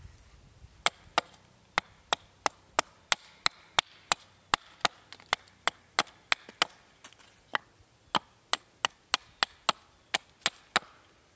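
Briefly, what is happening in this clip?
A hatchet trimming blocks of shortleaf pine.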